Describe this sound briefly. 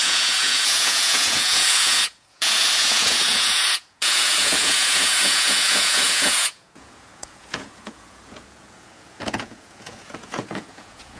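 Power drill running an 11/32-inch bit through the fender's sheet metal, in three runs broken by short silent gaps.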